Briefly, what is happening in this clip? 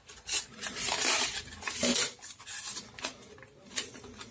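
A Blue Yeti USB microphone being worked out of its tight expanded-polystyrene (icopor) packing and cardboard box.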